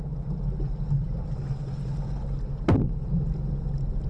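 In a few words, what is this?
boat motor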